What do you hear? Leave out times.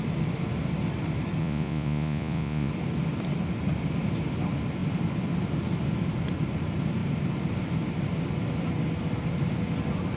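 Steady cabin roar inside a Boeing 777-300ER on final approach: its GE90-115B engines and the airflow over the extended flaps, heard from a window seat over the wing.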